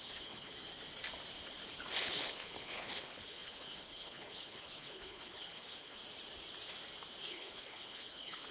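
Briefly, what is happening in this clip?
A steady, high-pitched insect drone, with a few short faint clicks scattered through it.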